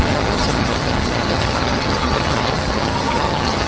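Steady rain falling: an even hiss of rain with scattered individual drop splashes.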